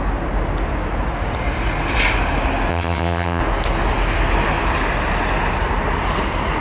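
Wind buffeting a camera's built-in microphone: a steady, heavy rumble with hiss above it, broken by a couple of short clicks, the sharpest about four seconds in.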